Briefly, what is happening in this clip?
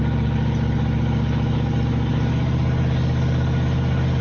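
1984 7.4 L 454 big-block V8 running loud through an open exhaust, cut before the catalytic converter with no mufflers, as it pulls a pickup truck down the road, heard from inside the cab.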